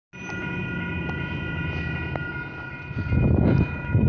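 Distant locomotive horn sounding one long, steady chord as the train approaches the crossing. About three seconds in, a louder low rumble builds up under it.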